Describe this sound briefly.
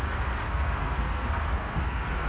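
Steady low outdoor rumble and hiss with no distinct events.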